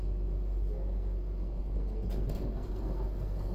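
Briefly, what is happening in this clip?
Toden 7700 series tram standing at a stop, with a steady low hum inside the car.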